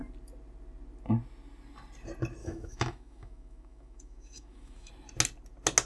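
Small screwdriver working screws into a die-cast metal model engine block, with a handful of light, sharp clicks and taps at irregular intervals as the tool and parts are handled.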